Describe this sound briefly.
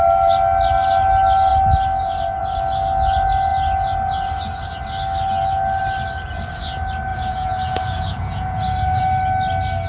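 Federal Signal 2001-SRNB outdoor warning siren sounding a steady tone for a severe thunderstorm warning.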